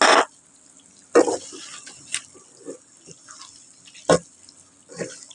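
A sharp knock just after the start, then a few faint scattered knocks and scrapes of a wooden spatula stirring chicken in a wok.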